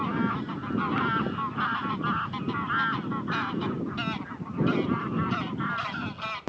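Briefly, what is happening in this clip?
A flock of greylag geese honking, many faint overlapping calls in a steady chorus.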